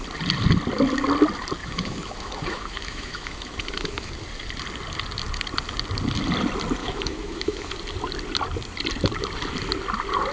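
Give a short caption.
Water sloshing and gurgling, muffled, heard through an underwater camera housing, coming in irregular swells with faint clicks.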